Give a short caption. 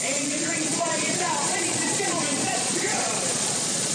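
Gas-turbine engines of a modified pulling tractor idling with a steady high-pitched whine while it waits at the line hooked to the sled.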